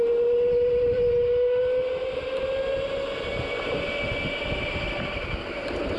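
Go-kart engine running at high revs with a steady, high-pitched note that dips slightly and then rises again, over a rough low rumble.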